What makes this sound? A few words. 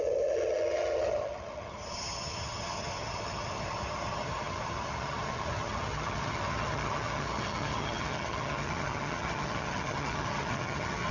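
diesel locomotive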